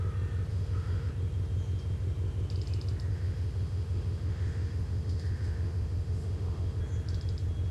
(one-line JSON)
{"title": "Sveio, Norwegen - Norway, Valevag, sheep meadow", "date": "2012-07-22 11:45:00", "description": "Walking to direction Valevag. Standing near to a sheep meadow at a farm house, listening to a motor ship passing by on the Bomlafyord. Birds chirping in the bushes nearby.\ninternational sound scapes - topographic field recordings and social ambiences", "latitude": "59.71", "longitude": "5.48", "altitude": "39", "timezone": "Europe/Oslo"}